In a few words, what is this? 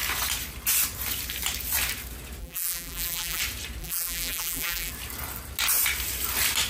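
spray paint can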